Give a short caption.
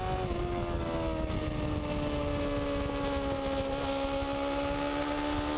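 Yamaha R6 race bike's EDR-built inline-four engine at high revs on track, its pitch climbing and falling through the corners with several quick gear changes that step the pitch suddenly, over steady wind rush.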